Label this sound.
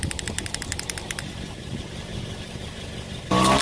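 wind-up toy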